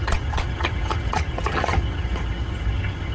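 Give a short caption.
A tarot deck being shuffled by hand.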